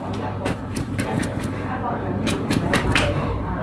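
Quick, irregular series of sharp slaps from gloved hands striking a person's thigh during Tit Tar bone-setting treatment, about a dozen in two loose clusters.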